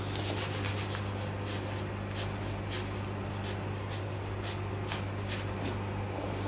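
Ink brush working on paper: soft scratchy rubs and light irregular ticks as short strokes are laid down, over a steady low hum.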